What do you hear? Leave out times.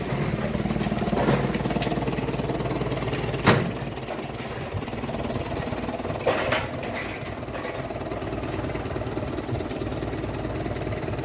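Old dump truck's diesel engine running steadily, with three sharp knocks along the way.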